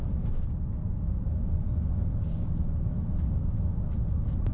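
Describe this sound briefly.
Steady engine and road rumble heard from inside the cabin of a moving coach bus.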